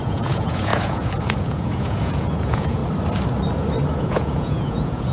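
Insects chirring steadily in a high, even band, with footsteps crunching on gravel and soil and a few faint clicks.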